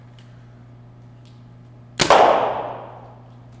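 A single paintball marker shot about two seconds in: one sharp pop that rings on in the reverberant indoor arena for about a second.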